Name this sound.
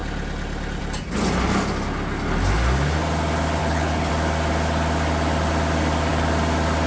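bandsaw sawmill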